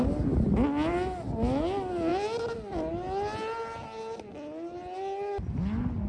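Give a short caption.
Off-road racing buggy's engine revving hard, the pitch climbing and dropping again and again through gear changes and lifts as it slides through gravel corners.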